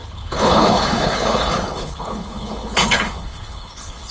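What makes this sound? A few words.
frying pan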